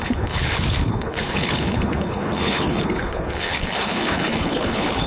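Spinning reel being cranked steadily with a hooked bass on the line, its gears and rotor turning under load.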